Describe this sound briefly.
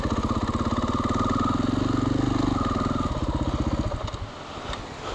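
Husqvarna enduro dirt bike engine heard from the bike itself, pulling on and off the throttle over rough ground, with long stretches of steady pull.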